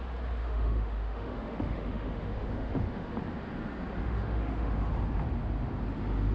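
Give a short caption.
Street traffic, with cars passing close by, under a low wind rumble on the microphone.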